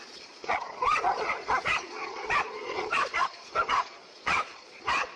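Dogs barking aggressively at a snake, in rapid, irregular barks about two a second.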